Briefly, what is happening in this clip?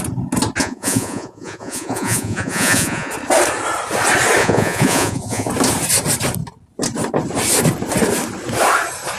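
A windshield cowl panel being handled and fitted back in place: irregular rustling, rubbing and light knocks, with short quiet gaps.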